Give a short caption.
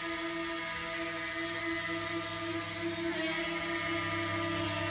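Propellers of a DJI Mini 2 quadcopter drone giving a steady, even whine.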